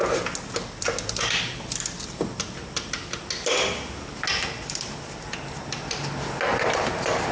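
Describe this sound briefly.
Hand ratchet clicking in short runs, with scattered metallic clinks of tools and bolts, as the intake manifold bolts are run down and tightened.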